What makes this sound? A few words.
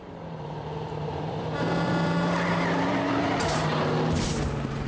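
truck engine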